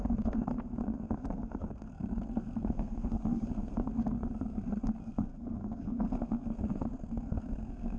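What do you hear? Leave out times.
Mountain bike riding fast over a rooty, rocky forest trail, heard from a camera mounted on the bike: a steady rush of wind and tyre rumble with frequent small knocks and rattles from the bike.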